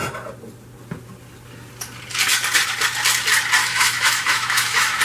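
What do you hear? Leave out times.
A sharp knock.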